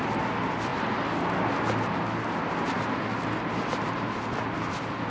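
City street ambience: steady traffic noise, with footsteps at walking pace, about two a second.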